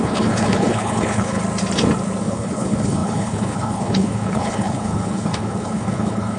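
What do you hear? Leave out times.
A boat motor runs with a steady low hum, over wind and water noise and scattered short taps.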